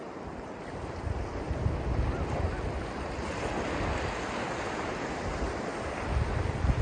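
Small ocean waves breaking and washing up over sand: a steady surf hiss that swells about a second in. Gusts of wind buffet the microphone with low rumbles, again near the end.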